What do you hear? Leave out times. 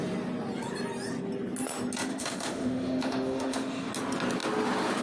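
Metal hand tools clicking and clinking against a motorcycle engine.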